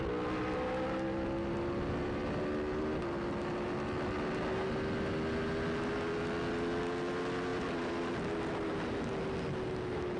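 Aprilia RSV4 Factory's V4 engine through an SC-Project CRT exhaust, pulling hard at highway speed with wind rush. The note climbs slowly in pitch and dips briefly a few times as the bike shifts up. Near the end the sound cuts abruptly to a much quieter engine and traffic.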